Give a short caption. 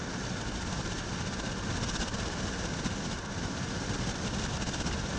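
Steady rushing noise of storm wind and rain.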